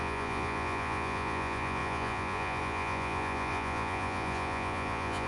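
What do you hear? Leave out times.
John Deere 4020 tractor's six-cylinder engine running steadily while working the front loader.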